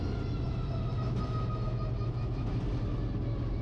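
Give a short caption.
Late model race car's V8 engine heard from inside the cockpit, running steadily under power.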